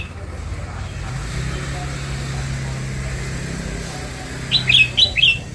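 Caged red-whiskered bulbul calling: one short note at the start, then a quick phrase of about four clear notes about four and a half seconds in. A low steady hum runs underneath through the middle.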